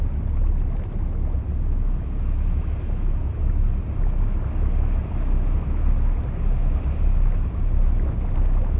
Le Landin, France - Boat
A boat is passing by on the Seine river. On this early morning, this is an industrial boat transporting containers.